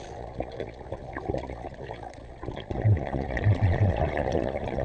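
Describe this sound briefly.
Scuba regulator breathing heard through an underwater camera housing: long rumbling, gurgling surges of exhaled bubbles, broken a few times by short hissing inhalations through the regulator.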